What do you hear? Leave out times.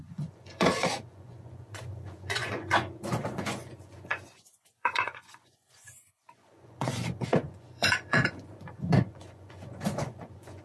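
Dishes and cutlery being handled and put away: irregular clinks, clatters and knocks of crockery and silverware, over a steady low hum.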